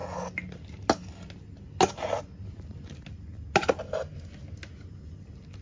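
Metal spoon clinking and scraping against a metal bowl and a ceramic plate, several sharp knocks about a second apart, as a blended tomato and onion paste is scooped out and spooned onto the plate.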